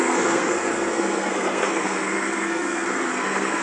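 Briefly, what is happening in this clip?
Xiaomi Mi Robot Vacuum-Mop Essential robot vacuum running on medium suction: a steady whir of its suction fan with its brushes sweeping a tiled floor.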